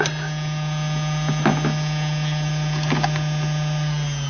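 A Singer 221 Featherweight's small 0.4-amp electric motor running at full speed, driving the hand wheel through a new V-belt, with a steady hum. The motor is raised as high as it will go so the belt tension does not drag its speed down. A few sharp clicks come from the motor mount being adjusted, and near the end the hum falls in pitch as the motor slows.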